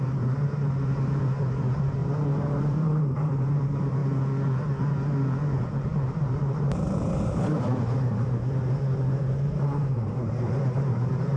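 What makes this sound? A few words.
kart engine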